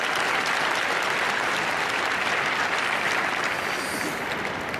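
Arena crowd applauding, a dense patter of clapping that dies away over the last second or so.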